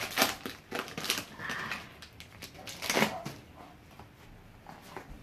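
Foil Pokémon Team Up booster pack wrapper crinkling and cards rustling as they are handled, in a quick run of crackles for about four seconds, then fading to faint handling.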